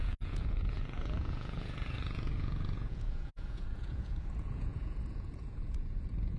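Wind buffeting a phone's microphone: a heavy, uneven low rumble that cuts out for an instant twice, about half a second in and about three and a half seconds in.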